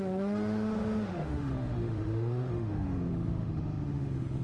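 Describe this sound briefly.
Snowmobile engine running under throttle, its pitch rising and falling as the rider eases on and off.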